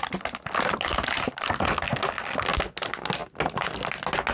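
Clear plastic blister tray of an action-figure package crinkling and crackling as it is handled and pulled apart, in a dense run of quick sharp crackles.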